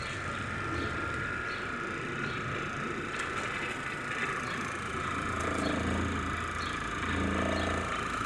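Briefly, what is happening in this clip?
Corded electric orbital polisher with a foam pad running steadily against a vehicle door panel.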